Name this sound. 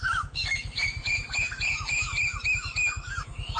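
bird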